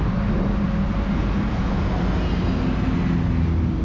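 Car engine and road noise while driving through city streets: a steady low rumble.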